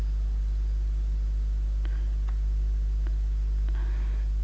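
Steady low electrical mains hum on the recording, with a few faint clicks.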